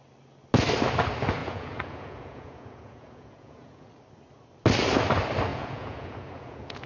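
Two aerial firework shells bursting about four seconds apart, each a sudden loud boom that rolls and echoes away over a couple of seconds, with a few faint crackles near the end.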